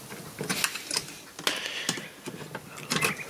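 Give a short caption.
Irregular clicks, knocks and rustles of hand handling: alligator-clip leads being unclipped and clipped back onto the terminals of a small printer ink-pump motor, and the plastic printer mechanism being moved.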